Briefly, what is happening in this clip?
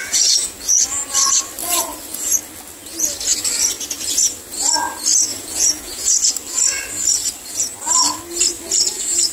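Yellow-vented bulbul nestlings begging at the nest: faint, thin, high-pitched chirps repeated rapidly and irregularly throughout.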